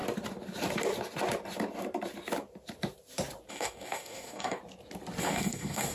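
Plastic toy packaging being handled: scattered clicks and rustling as retaining pins and clips are worked out of the box insert, with a sharper click about half a second in and another at the end.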